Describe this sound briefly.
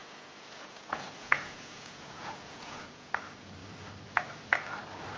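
Plastic spoon clicking and scraping against a nonstick pan while stirring a thick, pasty peanut sauce, in scattered sharp knocks.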